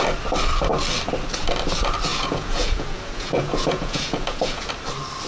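A spoon clinking and scraping against a metal dish, about a dozen light knocks at an irregular pace.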